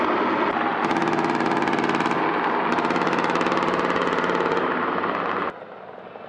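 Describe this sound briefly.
Military attack helicopter noise, a loud steady engine-and-rotor drone, cut abruptly several times.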